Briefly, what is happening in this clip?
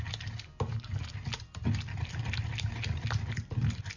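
Wooden pestle grinding turkey berries and garden eggs in a grinding bowl: wet squelching and mashing, with many irregular knocks of the pestle against the bowl.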